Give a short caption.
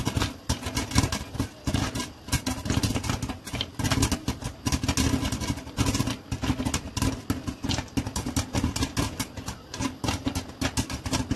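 Corn kernels popping in a covered pan under a glass lid.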